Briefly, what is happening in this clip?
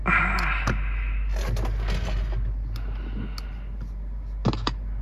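Scattered, irregular clicks and taps of a laptop keyboard and trackpad in use, with a steady low hum underneath.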